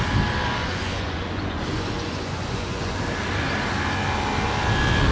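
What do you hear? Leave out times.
Airbus A321 airliner in flight, its jet engines giving a steady distant roar with a faint high whine that fades in and out.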